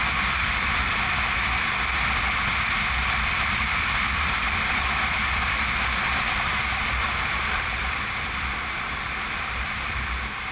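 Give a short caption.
Honda Transalp V-twin motorcycle riding at speed on a gravel track: a steady rush of wind and tyre noise over the engine.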